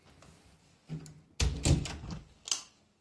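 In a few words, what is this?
door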